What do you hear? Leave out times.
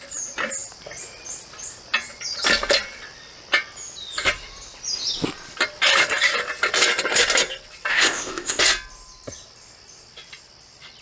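Birds chirping and calling over a steady high-pitched insect drone.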